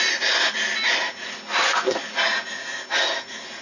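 A boy's heavy, agitated breathing, a run of short noisy breaths and snorts that grow quieter and fade out near the end.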